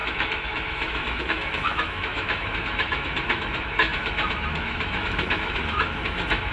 Lisboa, RadiaLX radio festival - fragment #2
same on the balcony
Lisbon, Portugal, 1 July